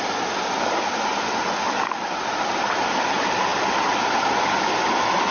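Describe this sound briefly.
Steady rush of creek water pouring over a low stepped dam spillway and through the shallow riffle.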